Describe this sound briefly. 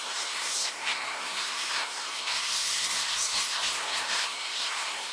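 McKee's 37 Mini Car Dryer blower running, a strong hiss of air blasting water off a wet engine bay, with a steady whine underneath. The rush swells and dips as the nozzle is moved around.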